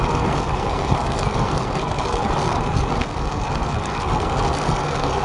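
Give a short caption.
Steady rush of wind and road noise on a camera riding in a bunch of racing bicycles, with no voices.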